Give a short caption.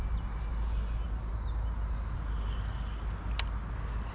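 Outdoor lakeside ambience.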